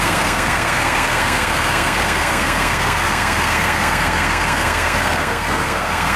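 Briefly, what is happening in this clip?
Caterpillar 938G wheel loader's diesel engine running steadily while it handles a heavy log.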